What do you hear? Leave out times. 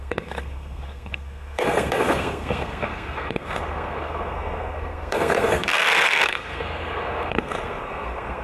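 A 350-gram, 21-shot King Bird 'Monster Truck' fireworks cake firing.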